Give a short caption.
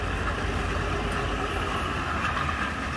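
Davenport diesel locomotive, re-engined with a Cummins KT38L diesel, running under power as it hauls a coach slowly past.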